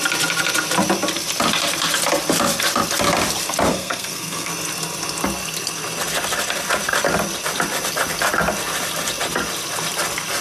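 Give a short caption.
Tap water running into a kitchen sink while a toothbrush scrubs a soapy circuit board.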